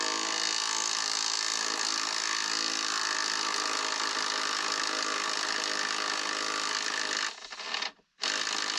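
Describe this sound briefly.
Cordless power drill running at a steady speed under load in long pulls, on deck stair framing where lag bolts are being set.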